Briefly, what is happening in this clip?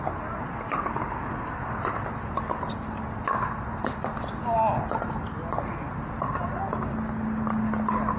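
Pickleball paddles hitting a plastic ball in a rally: a dozen or so sharp pops at irregular intervals.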